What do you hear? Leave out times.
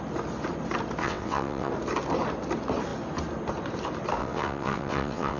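A metal spoon stirring thick pancake batter in a plastic container.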